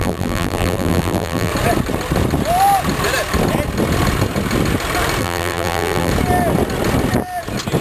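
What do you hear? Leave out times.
Voices of a crowd of onlookers talking and calling out over the steady idle of a tractor engine.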